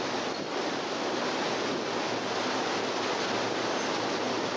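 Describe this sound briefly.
Steady rush of a ferry's churning wake water, with wind blowing on the microphone.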